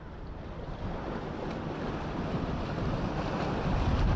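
Wind buffeting the microphone over the steady wash of the sea, gradually growing louder.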